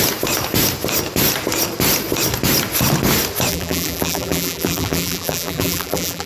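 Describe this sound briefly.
High-pressure hand pump charging a PCP airgun: a long run of evenly spaced air strokes.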